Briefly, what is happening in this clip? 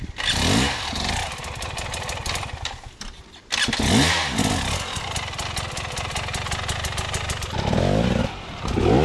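Enduro dirt bike engine revving in repeated throttle blips, pitch rising and falling again and again, as the bike is ridden over a log and along a rough forest trail. The sound breaks off abruptly a few times.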